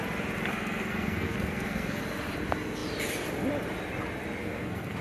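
Steady outdoor street ambience: a continuous hum of traffic with faint voices in the background and a single light click about halfway through.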